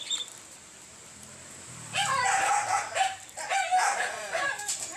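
Puppies whining and yelping in two high-pitched bursts, each a bit over a second long, starting about two seconds in.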